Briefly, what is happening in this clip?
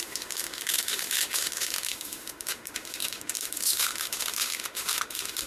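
Plastic wrapper of a Mosaic football trading-card pack being torn open and crinkled by hand.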